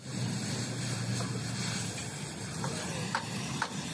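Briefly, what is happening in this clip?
Hammer striking steel.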